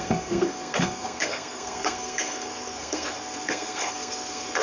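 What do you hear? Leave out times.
A steel spoon stirring diced raw papaya in a pan, knocking and scraping against the pan in about a dozen irregular clicks over a steady faint hiss.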